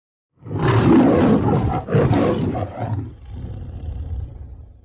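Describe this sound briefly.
MGM logo lion roaring.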